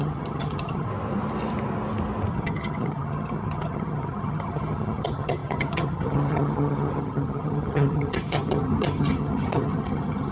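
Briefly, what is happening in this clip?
Glass jars and a glass food container with a snap-on plastic lid handled on a glass-topped kitchen counter: clinks, knocks, scrapes and clicks.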